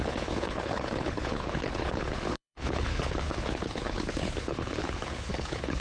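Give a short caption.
Steady rain pattering on a tarp overhead, a dense crackle of drops.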